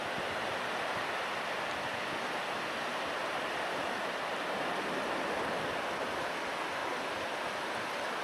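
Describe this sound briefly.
Glacial meltwater rushing steadily in an even hiss.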